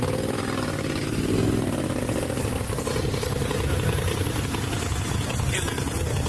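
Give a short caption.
Off-road vehicle engines running and revving.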